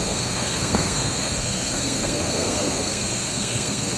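Steady chorus of night insects, crickets or similar, chirping in a continuous high drone over a faint background hiss, with one small click about a second in.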